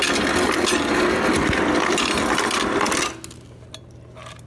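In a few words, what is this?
dishes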